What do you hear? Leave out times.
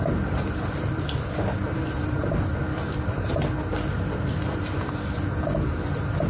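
Beaten eggs frying in oil in a nonstick wok, a steady sizzle, while a plastic spatula stirs and scrapes them, with scattered taps of the spatula against the pan.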